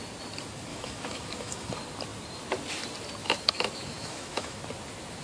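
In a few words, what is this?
clicks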